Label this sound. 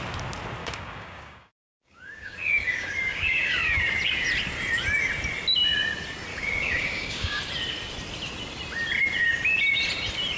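birds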